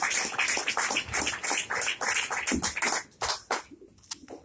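Audience applauding, the clapping thinning to a few scattered claps and dying away about three to four seconds in.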